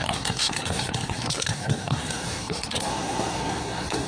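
Light, irregular clicks and taps from a small terrier moving about on asphalt, several a second at first, then sparser.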